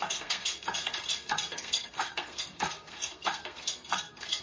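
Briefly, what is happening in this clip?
Engine hoist lifting a Jeep 4.0 inline-six out of the engine bay.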